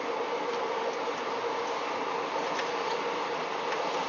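'Tin Hare' diesel rail motor running along the line, heard from inside: a steady drone of engine and wheel noise with a constant hum, and a few faint clicks from the track.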